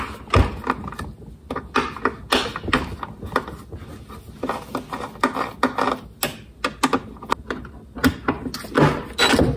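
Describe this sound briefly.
Hand driver turning out the screws that hold the ignition coil on an Echo PB-580T backpack blower's engine, with the coil and its wire being handled.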